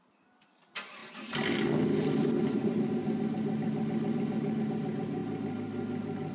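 1996 Chevrolet Camaro Z28's 5.7-litre LT1 V8 starting through a muffler-deleted exhaust, straight-piped from the stock catalytic converters to the tips. A short crank comes about half a second in, then the engine catches with a brief loud flare and settles to a steady idle.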